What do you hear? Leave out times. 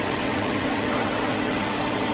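Emco CNC turning centre running with a steady machine hum made of several held tones and a faint high whine.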